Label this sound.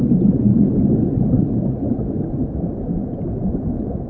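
underwater ambience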